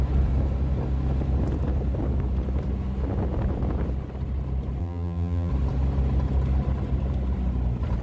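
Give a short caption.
Car engine running while driving along at speed in an open-top car.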